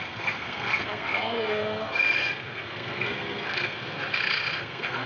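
Benchtop key duplicating machine cutting a duplicate key: the cutter wheel gives a steady high whine with a grinding rasp as the blank is fed against it.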